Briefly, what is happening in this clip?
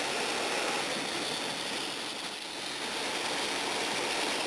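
Battery-powered Plarail toy trains running on plastic track: a steady whirring of their small electric motors and gears, with the wheels of the freight wagons rolling along the track.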